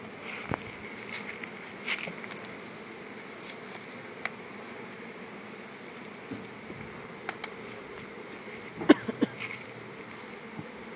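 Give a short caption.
Honeybees buzzing steadily around opened wooden hive boxes. Scattered knocks and scrapes of the hive boxes and frames being handled come through.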